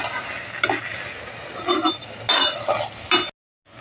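A ladle stirring chicken pieces into a frying onion-tomato masala in a steel pot, with a few sharp scrapes of the ladle against the pot over a light sizzle.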